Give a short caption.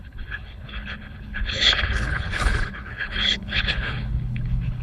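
Dry fallen leaves rustling and scraping in several irregular bursts, with a low steady hum underneath.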